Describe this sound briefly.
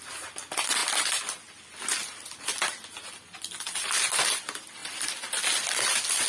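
Wooden board, rotten and termite-eaten, being handled and pulled off a homemade pantorouter: irregular knocks, scrapes and crumbling rustles.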